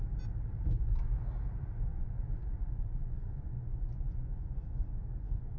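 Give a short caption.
Inside a moving car.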